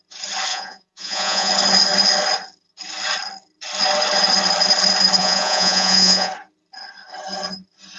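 Woodturning gouge cutting into a small wooden baseball-bat blank spinning on a lathe, giving a rasping shaving noise. It comes in about six separate passes, the longest lasting nearly three seconds, with short quiet gaps between them.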